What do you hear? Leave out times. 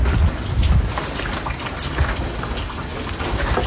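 Steady hiss of rain, with scattered soft clicks and wet plops as shredded chicken is tipped and scraped from a bowl into a pot of green salsa.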